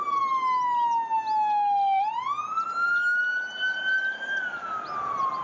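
Police car siren in wail mode, one tone gliding slowly: it falls, rises again about two seconds in, and starts falling again near the end.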